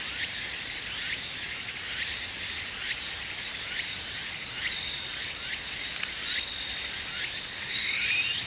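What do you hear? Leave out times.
Crickets and other grassland insects singing.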